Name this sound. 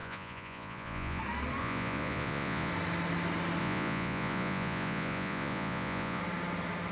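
wheel loader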